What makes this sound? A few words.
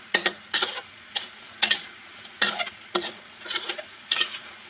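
wok stirring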